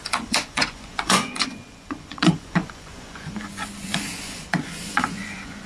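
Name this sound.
toy washing machine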